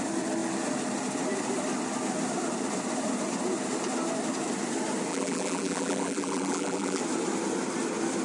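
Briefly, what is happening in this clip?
Combine harvester running steadily while cutting wheat, a continuous loud mechanical drone.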